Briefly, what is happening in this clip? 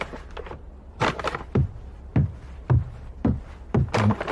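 Foley of soft, irregular thuds like footsteps, a dozen or so, with light rustling.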